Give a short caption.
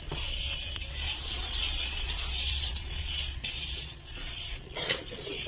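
A large iron karahi of milk, split with tartaric acid for sohan halwa, boiling hard over a wood fire with a steady hiss of steam and bubbling. A metal ladle clanks against the pan a few times.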